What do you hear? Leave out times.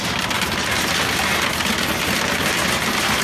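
Cashew colour sorter running: a dense rattling clatter of cashew kernels sliding down the chute and pouring into the bin, over a steady machine hum.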